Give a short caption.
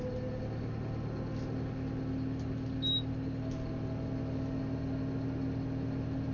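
Kubota M126GX tractor's four-cylinder turbo diesel running under way.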